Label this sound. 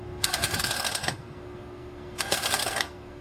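welder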